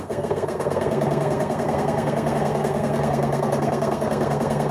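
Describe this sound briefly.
Domestic sewing machine stitching for free-motion quilting, stitch length set to zero: a few clicks as it starts.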